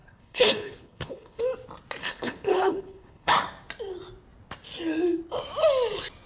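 A person sobbing in short, gasping bursts, about one or two a second, each breaking off with a falling pitch.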